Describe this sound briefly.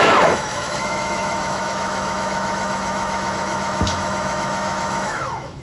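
Breville Oracle Touch's built-in conical burr grinder running loud and steady with a wavering whine, grinding coffee at grind setting 15.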